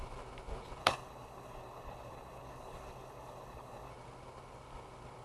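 Tent's cardboard box being handled and opened, with one sharp click about a second in over a steady low background.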